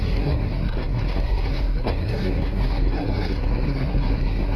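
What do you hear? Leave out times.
Electric commuter train running, heard from inside the passenger car: a steady, loud rumble of the wheels on the rails.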